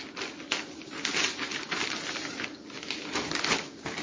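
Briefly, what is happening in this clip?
Paper and a courier envelope rustling and crinkling by hand, with irregular sharp clicks and taps, as a barcode sticker is pressed onto a Purolator envelope and the envelope is handled.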